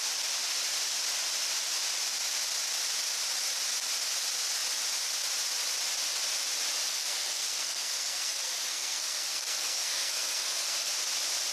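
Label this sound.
waterfall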